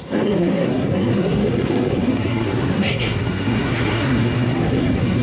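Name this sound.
car engine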